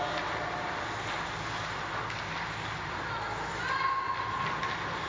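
Youth ice hockey in play: a steady scraping of skates on the ice, a few sharp clacks of sticks and puck, and a voice calling out about three and a half seconds in.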